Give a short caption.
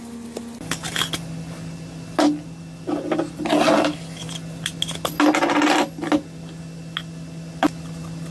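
Scattered metallic clinks, scrapes and knocks as an opened car oil filter is handled: its steel canister and pleated paper element being pulled apart by gloved hands.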